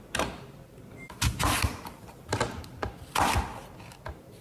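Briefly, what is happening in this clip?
Kitchen knife cutting an apple into wedges on a cutting board.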